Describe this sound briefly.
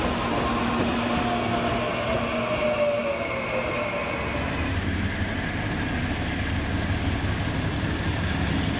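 A CPTM electric multiple-unit commuter train running past close by, wheels clattering over the rail joints, with a whine that glides in pitch as it goes.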